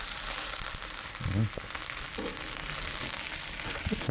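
Bacon and sausages sizzling steadily on a hot stainless-steel plancha, with a few light clicks of the metal turner and tongs as the bacon is turned.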